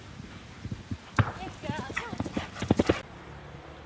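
Hoofbeats of a horse galloping on turf as it lands over a cross-country fence, a quickening run of thuds that cuts off abruptly just over three seconds in.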